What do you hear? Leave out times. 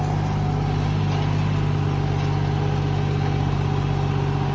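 John Deere 5050D tractor's three-cylinder diesel engine running steadily under load, pulling a disc harrow.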